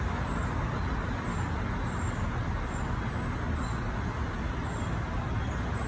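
Steady outdoor background noise, a low rumble like distant road traffic, with faint high chirps from birds about once or twice a second.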